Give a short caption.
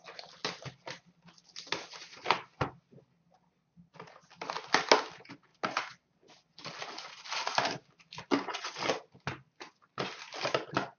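Upper Deck SP Authentic hockey card box and pack wrappers being handled and torn open by hand: irregular spurts of crinkling, rustling and tearing, with short pauses between them.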